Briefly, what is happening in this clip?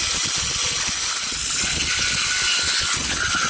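Angle grinder running with its abrasive disc grinding against the side of a metal V-pulley held on a bolt in a vise, a continuous metal-on-abrasive grind over a dense, uneven rattle.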